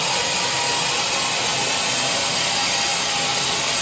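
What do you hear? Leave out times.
Sawmill band saw running, a steady mechanical hiss.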